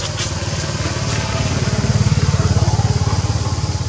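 Low, steady drone of a motor vehicle's engine with a fast even pulse, swelling to its loudest two to three seconds in and easing off again, like a vehicle passing.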